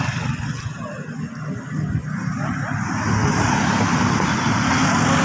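A car driving past close by on a paved road, its engine and tyre noise building steadily in loudness.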